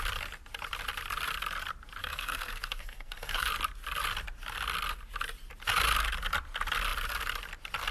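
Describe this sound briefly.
Steady normal-speed typing on a mechanical keyboard with Everglide Red 67g linear switches, unlubricated but fitted with switch films, under white PBT keycaps.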